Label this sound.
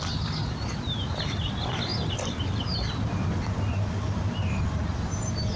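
bird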